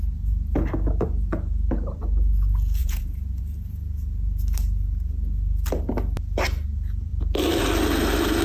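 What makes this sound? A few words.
fidget spinner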